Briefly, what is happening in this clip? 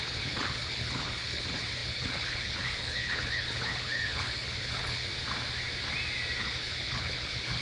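Hoofbeats of a reining horse loping on soft arena dirt.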